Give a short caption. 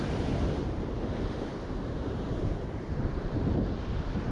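Ocean surf breaking and washing over jetty rocks, with wind buffeting the microphone.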